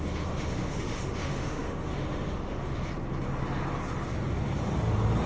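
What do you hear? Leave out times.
Interior of a Scania OmniDekka double-decker bus on the move: diesel engine running under steady road noise, with light rattling clicks from the bodywork.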